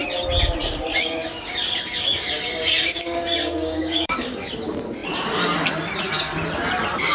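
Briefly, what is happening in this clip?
A flock of lovebirds chirping and squawking, with short high-pitched calls in quick runs.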